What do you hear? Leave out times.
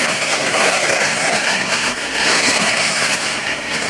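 Crumpled brown kraft packing paper and honeycomb paper wrap being rummaged and crinkled by hands in a cardboard box: continuous, irregular rustling and crackling.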